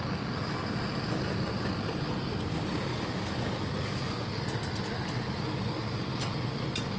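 Handheld gas torch running with a steady rushing hiss while softened paint and body filler are scraped off a metal motorcycle fuel tank, with a few sharp clicks of the scraper in the second half.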